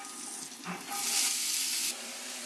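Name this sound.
food chopper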